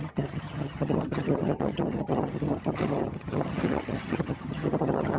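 Strong wind buffeting the microphone over choppy water, with water rushing and splashing.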